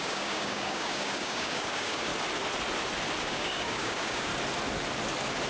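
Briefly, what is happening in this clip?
Waves breaking and water rushing in rough surf, steady throughout, with wind on the microphone.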